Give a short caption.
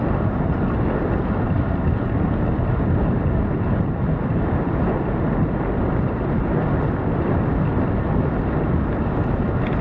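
Wind rushing over the microphone of a moving, bike-mounted action camera, with road noise under it.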